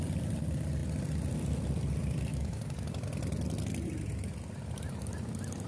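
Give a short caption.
A line of heavy cruiser and touring motorcycles riding slowly past one after another, their engines running at low speed in a steady, dense low drone.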